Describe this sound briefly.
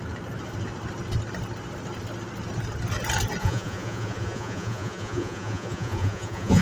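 Vehicle engine running at a steady cruise with road noise, heard from inside the cab while driving.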